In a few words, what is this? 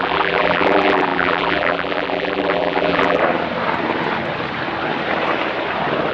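helicopter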